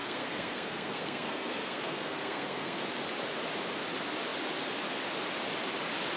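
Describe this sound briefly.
Surf washing onto a sandy beach: a steady rush of breaking waves with no distinct strokes.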